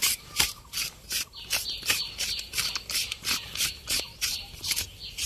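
Hand-twisted pepper mill grinding white peppercorns, a steady run of short crunchy grinding strokes at about three a second.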